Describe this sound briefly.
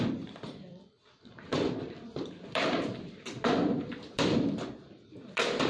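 Rattan sword blows landing on shields and armour in a heavy-armour combat bout.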